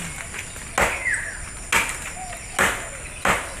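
Sharp chopping knocks, five of them roughly a second apart, each dying away quickly, like blade strokes on wood.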